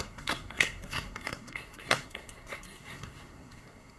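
A deck of tarot cards being shuffled by hand: a quick, irregular run of card clicks that thins out and stops a little after three seconds, over a faint steady hum.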